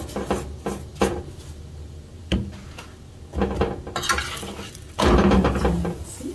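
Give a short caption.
Metal spoon tapping and scraping on a flat chapati pan while the chapati is oiled and turned.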